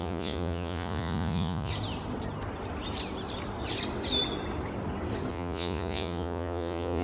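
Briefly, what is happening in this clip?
Wild birds chirping and calling.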